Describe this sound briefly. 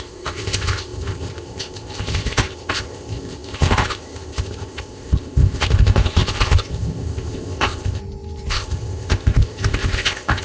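Knife cutting raw chicken into pieces on a wooden cutting board: irregular knocks of the blade against the board with some scraping.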